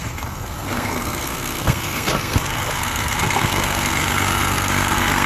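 A diesel pickup engine idling steadily, growing a little louder after about a second, with a few light clicks over it.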